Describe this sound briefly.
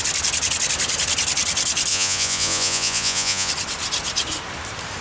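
Friction fire-lighting with a hand drill: a wooden spindle spun rapidly back and forth between the palms, grinding in the fireboard's socket with a fast, scratchy rubbing.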